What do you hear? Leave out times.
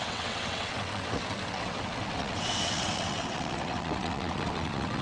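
Diesel railbus pulling into a station, its engine growing steadily louder as it approaches and draws alongside. Three bursts of high hiss from its air brakes start and stop abruptly as it slows.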